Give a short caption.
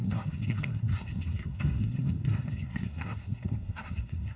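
A person wading through shallow muddy water, legs sloshing and splashing with each stride.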